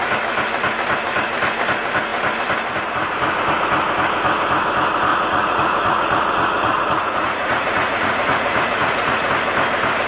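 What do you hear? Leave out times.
Steel nail-making machinery running: a fast, steady mechanical clatter over a hiss.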